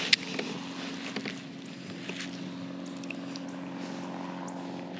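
Small boat motor running with a steady low hum, with a few light clicks and knocks over it.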